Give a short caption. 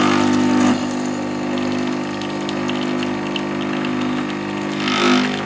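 Bosch Tassimo pod coffee machine brewing.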